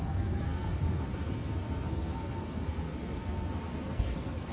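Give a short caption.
Passenger train running slowly through a station, heard from aboard.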